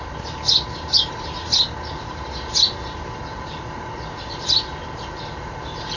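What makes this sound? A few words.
bird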